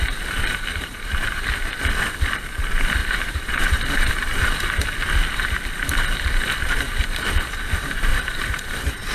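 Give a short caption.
Mountain bike ridden fast downhill on gravel and dirt trail: tyres rumbling over the ground, wind buffeting the camera microphone, and sharp rattles and knocks from the bike over bumps.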